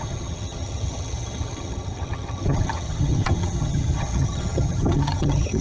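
Wind rumbling on the microphone on an open boat deck, with a sharp click a little under two and a half seconds in and a few knocks and clatters about four and a half seconds in as gear is handled on the deck.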